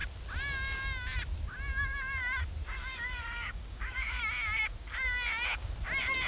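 A predator call playing a string of whining distress cries, about one a second and each under a second long, the later ones wavering more in pitch. Wind rumbles on the microphone underneath.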